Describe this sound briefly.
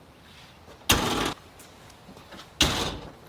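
The pop-up roof of an AntiShanty Dwell Shell hard-sided truck camper being pulled down and closed: a string of irregular knocks and clunks.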